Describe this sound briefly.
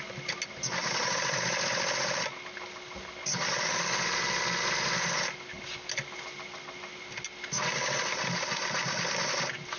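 Electric domestic sewing machine stitching a strip of hook-and-loop tape onto fabric.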